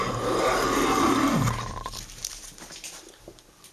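A small hand plane shaving along the corner of a pressure-treated wood baluster: one long planing stroke that is loudest in the first two seconds, then tails off into lighter scraping, as the corner is chamfered toward an octagonal handle.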